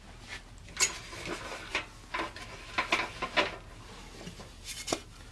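Pieces of wood being lifted, moved and set down on a wooden workbench top: a scattered series of knocks and clatters, with light scraping between them.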